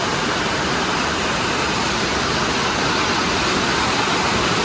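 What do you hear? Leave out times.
Heavy rain pouring down, a steady hiss that grows slowly louder.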